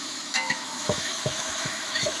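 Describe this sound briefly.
Food sizzling as it fries in a cooking pot while a spoon stirs it, knocking and scraping irregularly against the pot.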